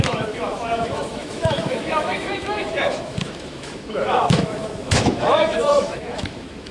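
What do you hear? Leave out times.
Men calling out to each other during play, with several sharp thuds of a football being kicked.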